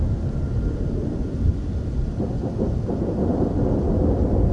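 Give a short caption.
Wind blowing across the camera's microphone: a steady low rumble whose loudness keeps rising and falling.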